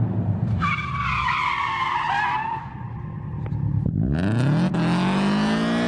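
Subaru BRZ's flat-four engine, fitted with a JDL unequal-length header, over-pipe and 3-inch catback, launching hard. The rear tyres squeal for about two seconds, falling in pitch, starting about half a second in. From about the middle the revs climb steeply, drop briefly at a gear change, and climb again near the end.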